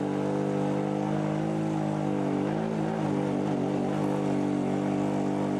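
Engine of a lifted, big-tyred mud ATV held at high revs as it churns through deep mud and water. The engine note stays high and steady, wavers briefly about halfway through, and falls off right at the end.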